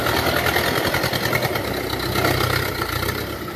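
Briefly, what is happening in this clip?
Old dump truck's engine running and revving up in spells, easing back between them, while the truck backs in and raises its bed to tip a load of gravel.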